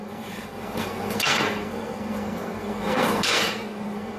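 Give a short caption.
Wire-feed MIG welder arc crackling on steel tubing.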